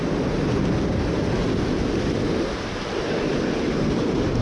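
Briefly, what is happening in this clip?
Ocean surf with wind buffeting the microphone: a steady rushing noise.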